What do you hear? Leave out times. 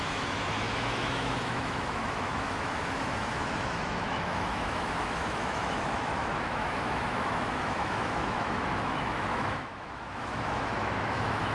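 Steady road traffic at a street intersection: cars and SUVs driving through, a wash of tyre and engine noise.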